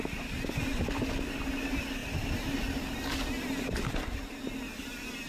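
Mountain bike descending a dirt singletrack: tyres rolling over dirt, with frequent knocks and rattles from the bike over bumps and a steady hum throughout.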